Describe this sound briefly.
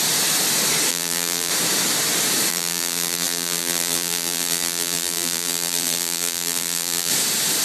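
Steady, loud hissing rush of a rubber extrusion and vulcanization production line running, with no breaks or changes.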